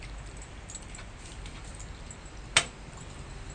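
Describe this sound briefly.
Light metallic clinks and jingles from bangles and fingers against a steel bowl as a hand mixes watered rice.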